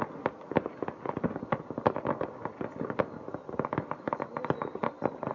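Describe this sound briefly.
Fireworks and firecrackers going off in many places at once.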